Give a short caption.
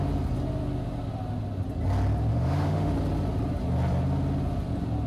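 2019 Chevrolet Silverado's 5.3-litre naturally aspirated V8 heard at the dual exhaust tips, running at idle and revved briefly a few times, each rev rising and falling back to idle.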